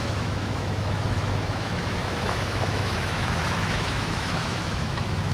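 Large motor yacht's engines running with a steady low drone as it cruises slowly past, over an even wash of water and wind noise.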